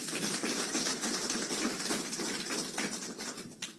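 Audience applauding, a dense patter of claps that starts abruptly and dies away near the end.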